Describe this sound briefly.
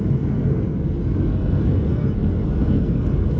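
Jet airliner cabin noise heard from a window seat over the engine: a loud, steady low rumble of the jet engines and airflow during the descent to landing.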